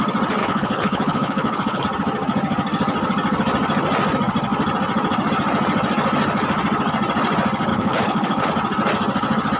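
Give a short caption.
A fishing boat's engine running steadily at constant speed, with a few faint knocks over it.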